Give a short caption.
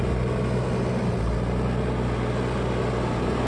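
An engine running steadily and growing louder.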